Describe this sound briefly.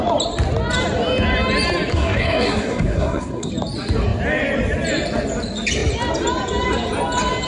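Basketball bouncing on a hardwood gym floor, repeated thuds during play, with voices echoing around the hall.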